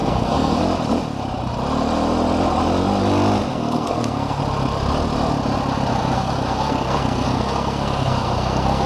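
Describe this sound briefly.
Dirt bike engine ridden hard along a trail, its pitch rising and falling over and over with throttle and gear changes.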